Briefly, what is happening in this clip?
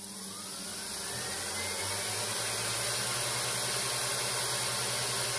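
Hapfo wood lathe spinning its empty balancer faceplate up to about 3900 rpm.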